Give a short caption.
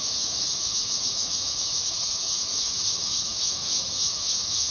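A dense, high-pitched chorus of insects buzzing with a fast, even pulsing.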